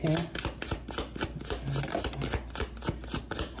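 Tarot deck being shuffled by hand: an irregular run of sharp card taps and slaps, several a second.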